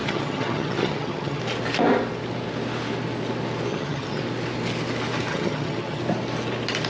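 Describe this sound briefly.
A metal fork clinks and scrapes against a saucepan as gravy is stirred.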